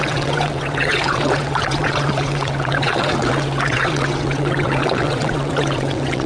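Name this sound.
kayak paddle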